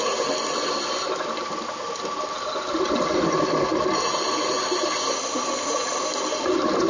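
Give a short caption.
Scuba diver breathing through a regulator underwater: a hiss on each inhale.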